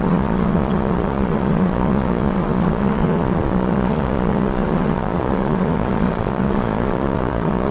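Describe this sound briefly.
A steady machine hum with a constant low droning tone, and a few faint small metallic ticks.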